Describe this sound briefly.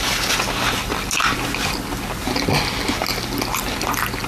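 Close-miked chewing of extra-crispy fried chicken and fries, with many small sharp crunches of the breading throughout.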